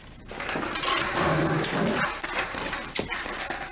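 Skateboard wheels rolling over concrete, a rough rumble that starts about half a second in, with a couple of sharp clacks of the board.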